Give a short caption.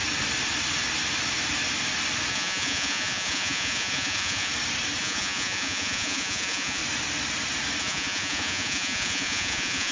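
Large log band saw running, its vertical blade cutting lengthwise through a big log on the carriage: a steady, even noise with a faint whine.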